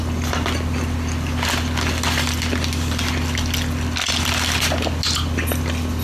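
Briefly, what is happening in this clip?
Close-up mouth sounds of a person biting and chewing a sandwich: wet smacks and clicks. Paper wrapper crinkling is mixed in.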